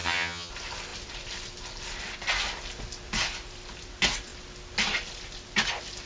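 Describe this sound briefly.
Hands squeezing and kneading a wet raw ground-beef meatloaf mixture with egg and diced tomatoes in a bowl.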